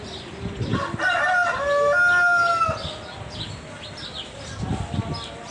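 A rooster crowing once: a quick run of short notes, then a long held final note that falls slightly.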